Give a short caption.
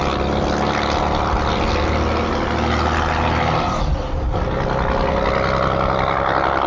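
Heavy truck diesel engines driving past one after another, loud and steady under power, a Scania tractor unit pulling away first. The engine note slides in pitch as trucks go by, and the sound changes abruptly several times as one passing truck gives way to the next.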